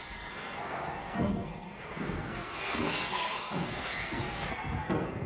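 Onboard sound of a radio-controlled car driving on a race track: a steady rattling and motor noise, broken by several irregular heavy knocks as the car bumps along.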